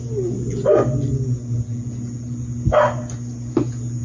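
A dog barking: two short single barks, about two seconds apart.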